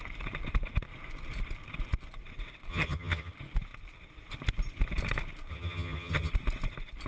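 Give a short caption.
Mountain bike ridden fast over a rough forest trail, picked up through a handlebar-mounted camera: constant rattling and knocking from bumps, with tyre noise on dirt and boardwalk. Sharp knocks stand out.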